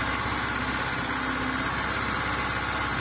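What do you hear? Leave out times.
Zetor tractor's diesel engine running steadily, heard close to its upright exhaust pipe.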